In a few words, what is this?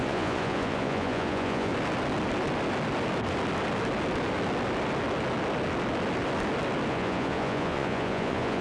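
microlight trike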